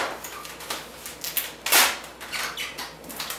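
Large sheet of printed vinyl wrap film rustling and crackling as it is lifted and repositioned on a refrigerator door, with hands rubbing over the film; three louder swishes come near the start, about two seconds in, and near the end.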